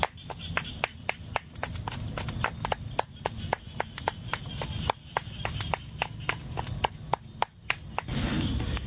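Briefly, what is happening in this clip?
Pestle pounding chillies and garlic in a mortar.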